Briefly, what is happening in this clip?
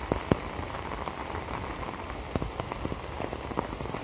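Heavy rain falling steadily, an even hiss with scattered sharper taps.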